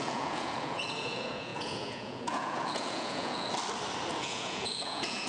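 Racquetball rally in a court: sharp cracks of the ball off racquets and walls echoing in the hall, and several short high squeaks of sneakers on the hardwood floor, over a steady background of hall noise and voices.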